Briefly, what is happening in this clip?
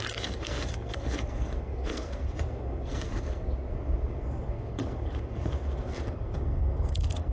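Paper crinkling and dry twigs snapping as kindling is laid on crumpled paper for a campfire.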